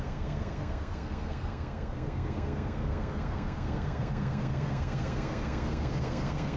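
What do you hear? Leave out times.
City street traffic.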